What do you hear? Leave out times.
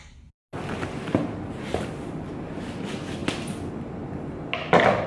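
Hands handling a cardboard box on a tabletop, with light knocks and rubs.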